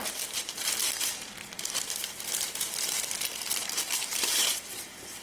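Thin clear plastic bag crinkling and rustling irregularly as a smartwatch is worked out of it, stopping about a second before the end.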